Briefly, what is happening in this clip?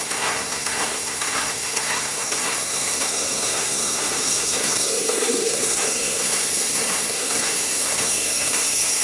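Print-shop paper-handling machinery running.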